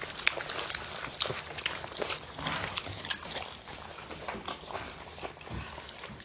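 Five-week-old American Molossus puppies eating moistened kibble from a stainless steel bowl: irregular chewing and biting, a run of short clicks and crunches.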